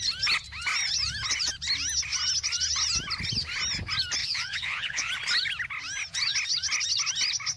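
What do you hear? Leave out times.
Dense, non-stop high chirping and twittering of many small birds calling over one another, a bird-lure (pikat) recording meant to draw birds in.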